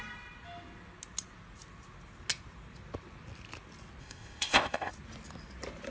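Thin metal shims and the steel screw-feeder rail being handled and fitted together: scattered light metallic clicks and taps, with one louder clack a little past four seconds in.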